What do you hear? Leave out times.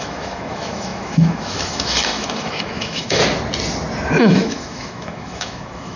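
Tarot cards being drawn and laid down on a table: a few light clicks and soft thuds.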